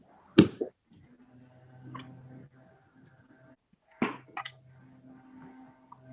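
A pointed wooden tool scoring the edge of a soft clay slab on a board: faint scratching with a few sharp clicks, the loudest about half a second in and again past the middle. A faint low hum comes and goes.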